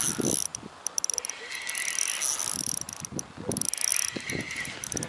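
Spinning reel cranked in short spurts, its gears giving a high whirring whine, as a hooked fish is wound in; it stops and starts about four or five times.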